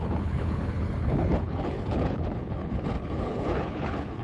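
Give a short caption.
Wind rushing and buffeting over the microphone of a camera riding on a moving motorbike, with a steady low engine drone underneath.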